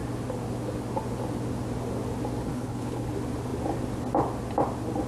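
A metal utensil clinking twice against a glass jar, about half a second apart, over a low steady hum, as jalapeño slices are fished out of the jar.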